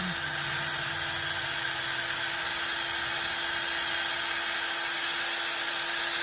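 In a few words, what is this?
circular saw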